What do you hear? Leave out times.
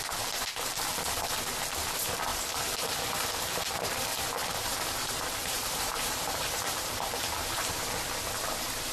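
Large sago pearls (sabudana) deep-frying in hot oil over a high flame: a steady sizzle with frequent sharp crackles.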